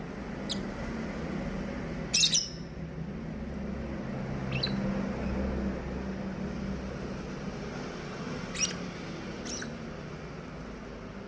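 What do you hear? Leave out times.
Pet lovebirds, a blue masked and a Fischer's, giving shrill, sharp chirps.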